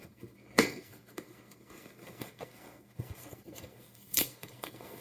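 A few sharp clicks and knocks over a quiet room, the loudest about a second in and two more near the end.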